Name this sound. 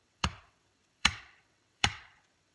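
wood carving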